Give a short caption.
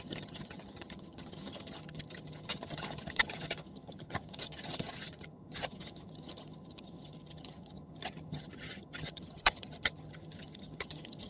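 Scattered handling noises: light clicks, scrapes and crinkling from stick-on backsplash panels being fitted behind a stove.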